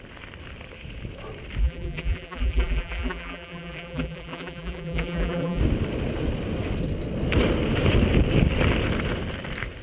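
Wind buffeting a helmet-mounted camera's microphone, with the tyre and trail rumble and rattling of a Marin Quake 7.3 downhill mountain bike descending at speed. The noise grows louder and brighter for a couple of seconds about two-thirds of the way through.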